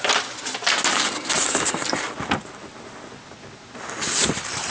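Sheet of paper rustling and crackling as it is handled, in short spells with a near-quiet pause in the middle, and one sharp click near the end.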